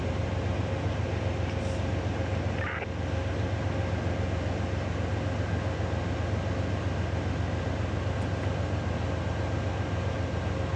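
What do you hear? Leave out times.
Steady low hum of a standing Amtrak passenger train, its equipment running while it waits, with faint steady tones above the drone.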